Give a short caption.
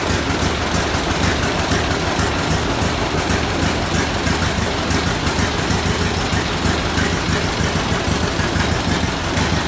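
1931 John Deere Model D's two-cylinder engine running at a steady idle, its exhaust making an even, rapid popping beat.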